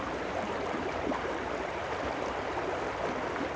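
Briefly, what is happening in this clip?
Small trout stream running fast over rocks in a shallow riffle, a steady, even rush of water.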